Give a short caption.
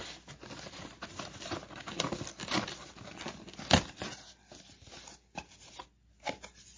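Cardboard product box being opened by hand: the cardboard and its packaging scrape and rustle.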